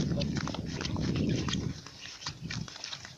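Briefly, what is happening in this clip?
Footsteps crunching through dry grass, a rapid scatter of sharp crackles, under a low rumble of wind buffeting the microphone.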